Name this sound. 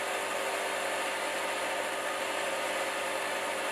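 metalworking tools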